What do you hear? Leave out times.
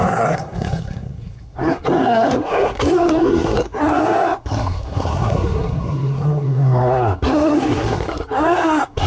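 Tiger roaring and growling loudly, one deep roar after another.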